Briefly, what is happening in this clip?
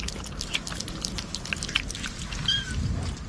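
Cats eating soft wet cat food from a plate: many small chewing and smacking clicks.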